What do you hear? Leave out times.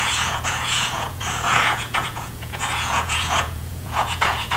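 Fine tip of a squeeze bottle of craft glue scratching along cardstock in short, repeated strokes as glue is laid down, over a low steady hum.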